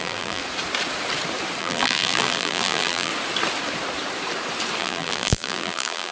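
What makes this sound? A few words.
knife, twigs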